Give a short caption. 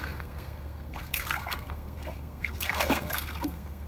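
A dog wading in a shallow creek, splashing water with its paws.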